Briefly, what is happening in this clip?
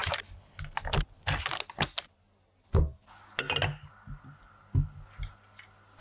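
Close-up food-preparation sounds: a butter wrapper being crinkled and unwrapped, an egg cracked over a glass bowl, and thick batter worked with a spatula.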